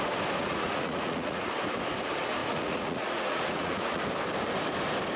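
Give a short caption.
Steady rushing wind noise on the microphone over a heavy vehicle's engine running.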